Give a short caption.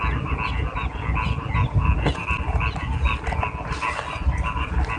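A steady chorus of short, rapid chirping animal calls, with a low rumble underneath.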